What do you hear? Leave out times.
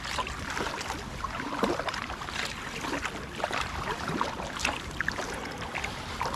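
Kayak paddle strokes: a double-bladed paddle dipping and pulling through calm water, with repeated small splashes and drips.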